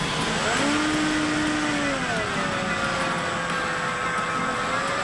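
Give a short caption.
Bixler 3 RC plane's electric motor and pusher propeller running in flight as heard from an onboard camera, a steady whine whose pitch rises and falls several times with the throttle. Wind rushes over the microphone throughout.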